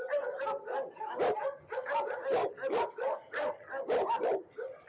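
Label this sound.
dog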